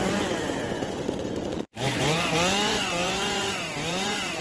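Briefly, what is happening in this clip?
Stihl two-stroke chainsaws being revved in quick throttle blips.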